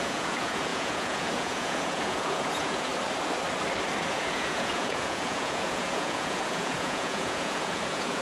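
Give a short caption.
Steady rush of a shallow creek running over rocks.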